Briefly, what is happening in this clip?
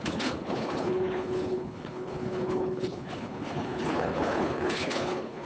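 Streetcar running along the rails: continuous wheel-on-rail noise and clatter, with a steady hum that drops in and out.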